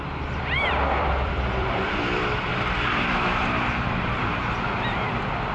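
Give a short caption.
Newborn kittens mewing.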